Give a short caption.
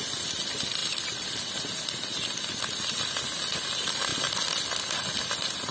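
Ground lamb, onion and peppers sizzling steadily in a frying pan over a wood fire, with many small crackles and pops.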